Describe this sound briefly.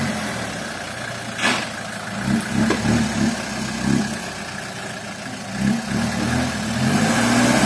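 UAZ 4x4 engine revving hard in the mud.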